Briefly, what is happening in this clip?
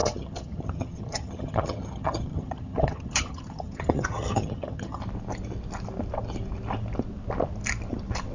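A person biting and chewing crisp food: a rapid, uneven run of sharp crunching clicks.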